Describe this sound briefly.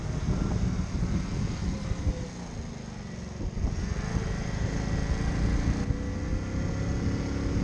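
Small 50cc motorcycle engine running under way.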